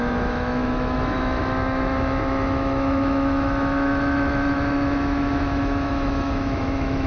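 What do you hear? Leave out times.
Kawasaki ZX-25R's 249 cc inline-four running at high revs through an aftermarket slip-on exhaust with its dB killer fitted, heard while riding.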